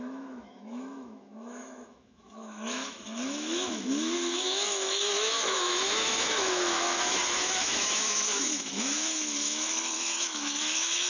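Off-road race buggy's engine revving in short throttle blips, then accelerating hard and running loud at high revs as it passes, with a strong hiss of sand and wind. It settles to a steadier drone near the end.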